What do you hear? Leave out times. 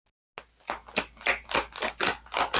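A tarot deck being shuffled hand to hand.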